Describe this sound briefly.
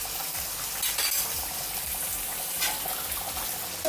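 Pot of biryani rice bubbling with a steady hiss, as it is closed for dum cooking.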